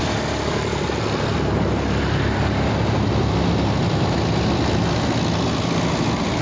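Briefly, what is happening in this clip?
Vintage tractor engines running as the tractors drive past one after another, with a car going by among them; the engine note changes as each vehicle passes.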